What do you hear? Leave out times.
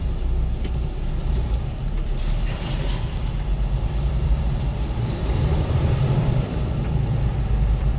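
Semi truck's diesel engine running while the truck moves slowly, heard from inside the cab as a steady low rumble.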